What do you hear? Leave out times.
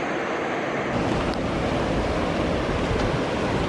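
Big ocean waves breaking on the shore, a steady wash of surf with wind on the microphone.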